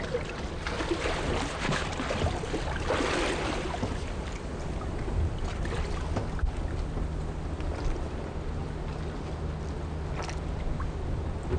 岐頭碼頭, Baisha Township - In the dock
In the dock, Waves and tides
Zoom H6 + Rode NT4